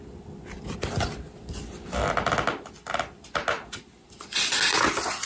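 Paper pages of a picture book rustling and crinkling as the book is handled and a page is turned, in several short bursts.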